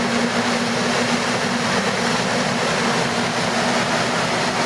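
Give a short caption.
Stern paddle wheels of a river cruise ship churning the water: a steady rushing splash, with a steady low hum underneath.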